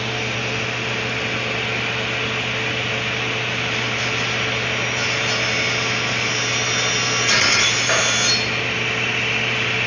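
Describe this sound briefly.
Table saw running with its blade spinning, a steady hum.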